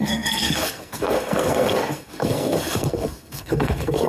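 Handling noise as the camera is picked up and moved: rustling and scraping, with a few sharp knocks, the loudest near the end.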